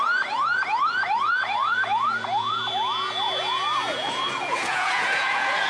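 Ambulance siren in a fast yelp, its pitch sweeping up and dropping back about three times a second. About four and a half seconds in, the yelping gives way to a denser, noisier mix of tones.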